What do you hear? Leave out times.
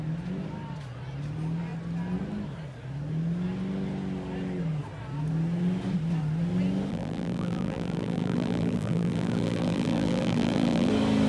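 Chevrolet diesel pickup truck engine revved up and down several times.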